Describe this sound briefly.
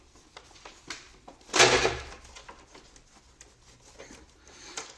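Screwdriver and hands working on the plastic casing of an HP Officejet 6500 printer while its support screws are being removed: scattered light clicks, taps and scrapes.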